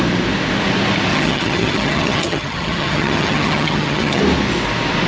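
2008 Kia Sedona's 3.8-litre V6 idling steadily in gear, held against the brakes to load the motor mounts. A single click about two and a half seconds in.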